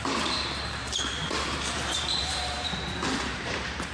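Tennis rally on an indoor hard court: about five sharp pops of rackets striking the ball and the ball bouncing, with short high squeaks of players' shoes between them, echoing in the hall.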